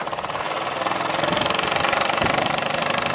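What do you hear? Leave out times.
Mamod SP4 toy steam engine running fast.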